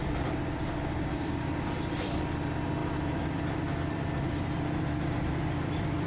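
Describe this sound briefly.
A KiHa 110-series diesel railcar running at speed, heard from inside the car. A steady engine drone, its tones rising slowly, sits over continuous wheel and rail running noise.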